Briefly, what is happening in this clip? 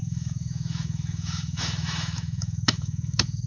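Machete chopping hands of green bananas off the bunch's stalk.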